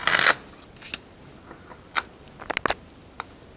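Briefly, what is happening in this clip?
Masking tape being peeled off a freshly painted car body in short ripping pulls.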